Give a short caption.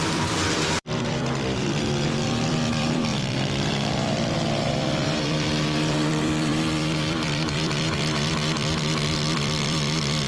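Motorcycle engines running and revving, their pitch repeatedly rising and falling.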